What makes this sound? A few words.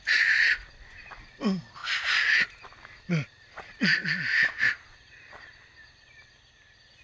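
shushing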